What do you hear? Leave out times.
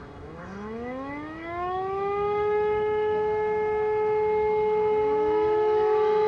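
Two E57 electromechanical motor sirens sounding one blast of the German fire-alarm (Feueralarm) signal.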